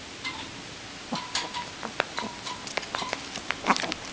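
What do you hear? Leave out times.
Small dog mouthing and nibbling at a fabric tag held in fingers.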